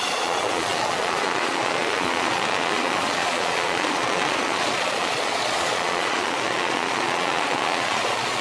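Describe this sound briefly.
Electric commuter trains passing trackside.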